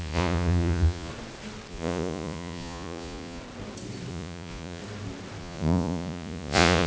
visite de la prison
enregistré lors du tournage fleur de sel darnaud selignac france tv